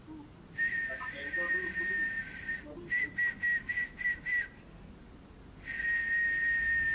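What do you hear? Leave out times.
High whistling, used as a healing sound in an energy-healing treatment.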